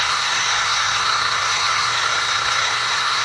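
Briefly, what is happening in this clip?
X2 mini-mill's spindle running, a steady high-pitched whine that holds the same pitch and level throughout.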